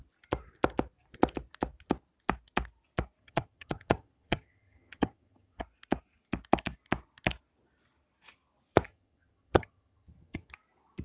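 Stylus tapping and clicking on a tablet screen during handwriting: a quick, irregular run of sharp clicks that thins out about seven and a half seconds in.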